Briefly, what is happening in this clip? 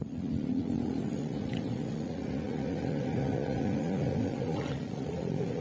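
An engine running steadily with a low hum.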